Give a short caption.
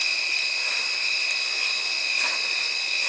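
A chorus of night insects trilling steadily in several high, even tones, with scattered sharp pops from a wood campfire.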